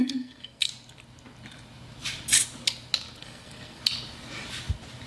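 Close-miked eating of snow crab legs: a louder burst at the start as meat is sucked from a shell, then scattered sharp clicks and crackles of the shells being handled and picked.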